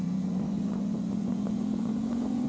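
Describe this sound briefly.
Aprilia RS660's parallel-twin engine through a Mivv Delta Race aftermarket exhaust, heard from the rider's seat on the move. The revs ease off early, hold fairly low with a few dips and rises.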